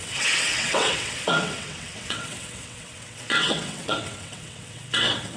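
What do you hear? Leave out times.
Metal spatula scraping and knocking against a wok as quail eggs, chillies and shallots are stir-fried, with a light sizzle of the food in the oil.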